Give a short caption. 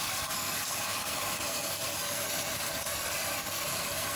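Raw chicken pieces sizzling in hot oil and sautéed onions in an aluminium pressure cooker: a steady frying hiss.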